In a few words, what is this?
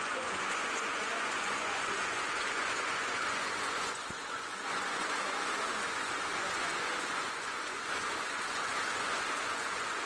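rain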